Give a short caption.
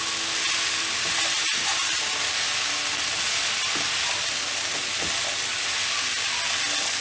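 Diced carrots, potatoes and broccoli sizzling in hot oil and masala in a non-stick pan as a wooden spatula stirs and turns them. There is a steady frying hiss with small scrapes and ticks from the stirring.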